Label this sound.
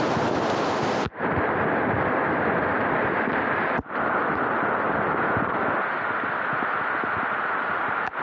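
rain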